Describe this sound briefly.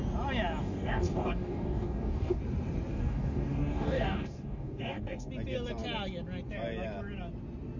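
Electric-converted Fiat X1/9 driving by: tyre and road noise with a faint whine that shifts in pitch, and no engine note.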